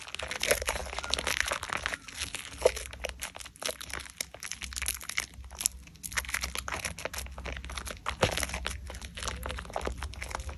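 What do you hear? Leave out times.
Hands squeezing and kneading a bar of Dove shea butter soap in thick foam, a steady wet squelching and crackling of lather, with a couple of brief pauses.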